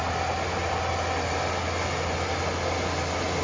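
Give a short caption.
Shantui DH17 crawler bulldozer's diesel engine running steadily under load as it pushes soil with its blade.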